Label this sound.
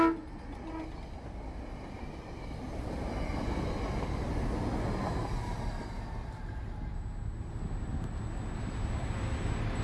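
train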